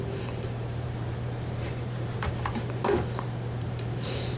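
A few faint, isolated computer mouse clicks over a low steady hum.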